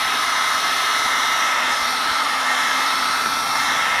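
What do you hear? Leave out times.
Electric heat gun blowing steadily.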